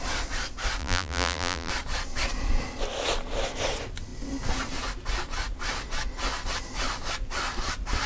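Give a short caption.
Large paintbrush scrubbing back and forth across a stretched canvas in crisscross strokes, blending wet oil paint.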